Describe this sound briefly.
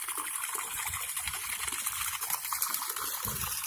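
Small garden fountain with water trickling steadily down a stone cascade into a pond.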